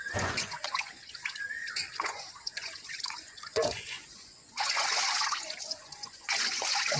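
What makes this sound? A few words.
water splashing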